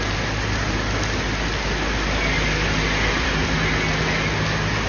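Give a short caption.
Heavy rain pouring steadily onto paving, a continuous even hiss of a downpour, with a low steady hum underneath.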